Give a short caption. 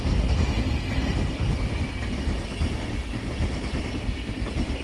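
SBB passenger train of coaches rolling past, a steady rumble of wheels on rail that slowly fades as the train moves away.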